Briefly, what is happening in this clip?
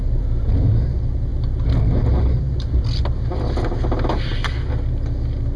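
Jeep Cherokee XJ's engine running at low speed with a steady low rumble as the Jeep crawls up a rock ledge, with occasional sharp knocks.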